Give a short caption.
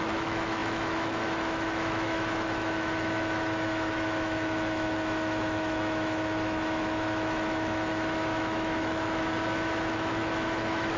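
Powered glider's motor running steadily in flight, heard from the onboard camera as one held, even whine with overtones.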